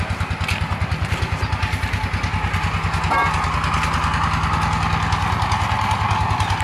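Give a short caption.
An engine running steadily with an even, rapid thudding beat, as at idle.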